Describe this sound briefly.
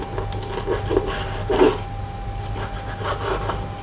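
Chef's knife cutting sardine fillets on a wooden board: faint scraping strokes and soft taps.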